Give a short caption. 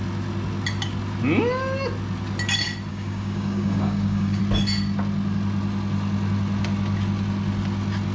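Metal spatula clinking against a steel frying pan as vegetables are stirred: scattered light clinks over a steady low hum.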